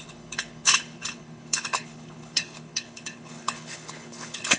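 Light metal clicks and clinks, roughly one a second, as the cast-iron parts of a tractor carburetor are handled and fitted together on a steel table, over a faint steady hum.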